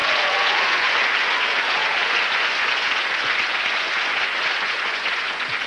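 Studio audience applauding, starting abruptly and holding steady, easing off slightly near the end.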